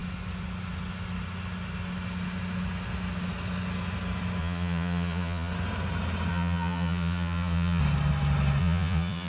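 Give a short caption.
New Holland 8340 tractor engine running while it pulls a loaded grain trailer.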